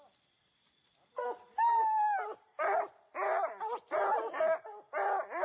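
Hound baying at the foot of a tree: one long bawl falling in pitch about two seconds in, then a quick run of short barks. Barking at a tree like this is a hunting hound's sign that it has treed its quarry.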